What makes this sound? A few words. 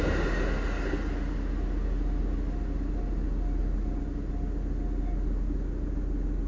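train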